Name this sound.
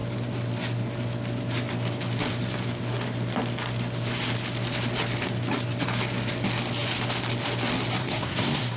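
fabric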